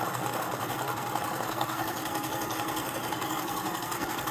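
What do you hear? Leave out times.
Janome domestic electric sewing machine running steadily, stitching through fabric with a fast, even patter of needle strokes.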